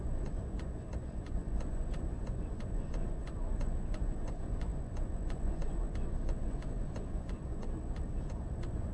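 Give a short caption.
A car's turn-signal indicator clicking steadily and evenly inside the cabin of a car stopped at an intersection.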